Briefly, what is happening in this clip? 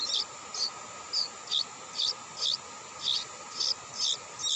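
Bulbul nestlings begging.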